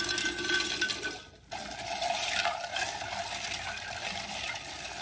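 Hibiscus water (agua de jamaica) swirling in a glass pitcher as it is stirred with a wooden spoon, ice clinking against the glass. The clinking is sharper in the first second and a half; after a short break it turns into a steady swish.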